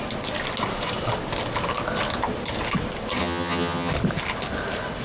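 Slime being kneaded and mixed by hand, giving faint, irregular little clicks and pops.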